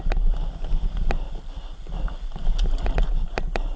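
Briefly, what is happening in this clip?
Mountain bike descending a rough, dry dirt trail at speed: an irregular clatter of sharp knocks and rattles as the bike hits bumps, over a steady low rumble.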